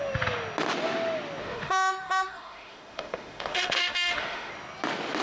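Fireworks bursting overhead: sharp bangs at the start and about half a second in, with falling whistles, and two more bangs near the end. Between them a horn sounds twice, then gives a quick run of short toots.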